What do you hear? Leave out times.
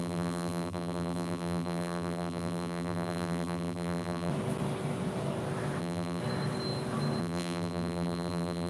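Steady mechanical hum with a few held low tones, unchanging throughout.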